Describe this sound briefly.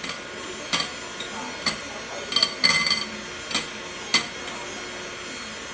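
Electric hand mixer running, its beaters whipping egg whites and sugar in a glass bowl, with frequent sharp clicks as the beaters knock against the glass.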